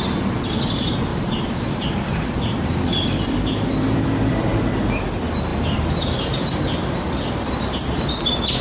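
Small garden songbirds chirping and calling, many short high chirps and trills in quick succession, over a low background rumble. The sound cuts off suddenly near the end.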